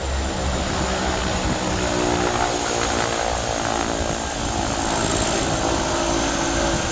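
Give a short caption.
Dornier Do 228's twin turboprop engines running at high power at the head of the runway before takeoff: a deep, beating propeller drone with a steady high turbine whine.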